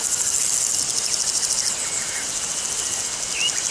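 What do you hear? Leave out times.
Summer insect chorus.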